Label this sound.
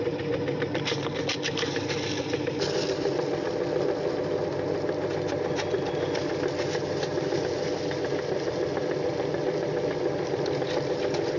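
meat grinder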